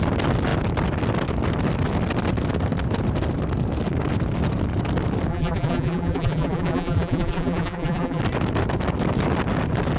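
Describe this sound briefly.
Open speedboat running fast, its engine and rushing water mixed under heavy wind buffeting on the microphone. The noise stays loud and steady throughout.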